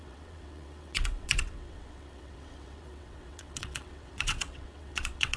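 Keystrokes on a computer keyboard typing a command: two keystrokes about a second in, then a run of several more from about three and a half seconds on, over a steady low hum.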